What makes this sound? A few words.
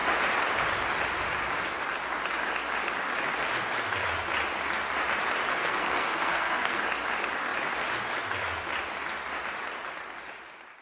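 audience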